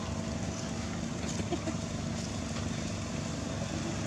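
An engine running steadily: a low, even hum with no change in pitch.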